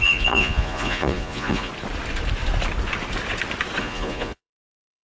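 Open-air ambience with scattered knocks and clicks from knives cutting and handling aloe vera leaves, plus a short high chirp a little after the start. The sound cuts off to silence about four and a half seconds in.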